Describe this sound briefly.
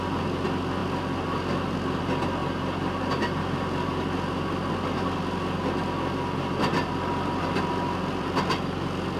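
Railroad motorcar's small engine running steadily as the car rolls along the track, with a few sharp clicks here and there.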